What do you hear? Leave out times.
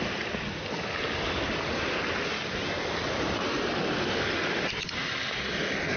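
Sea waves washing against the rocks, with wind on the microphone.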